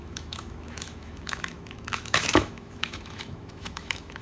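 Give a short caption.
Chocolate bar wrapper crinkling and crackling as it is handled and opened.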